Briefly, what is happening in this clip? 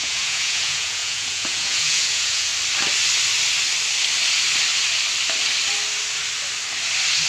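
Chopped garlic frying in a wide metal pan.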